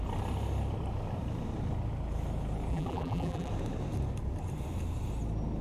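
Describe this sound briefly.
An engine idling steadily with a deep rumble.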